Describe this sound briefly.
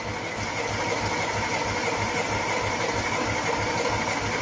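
Starter motor cranking a small four-cylinder petrol engine with its spark plugs out, as for a compression test: a loud, steady whir with an even pulsing beat from the cylinders.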